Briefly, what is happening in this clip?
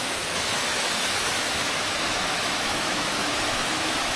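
Small waterfalls cascading into a pool: a steady, even rush of falling water.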